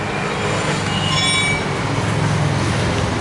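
Scooter engine running with a steady low hum. A brief high ringing tone sounds about a second in.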